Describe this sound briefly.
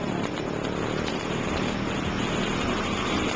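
Steady hum of idling cars and traffic, with a few sharp cracks of distant fireworks bursting.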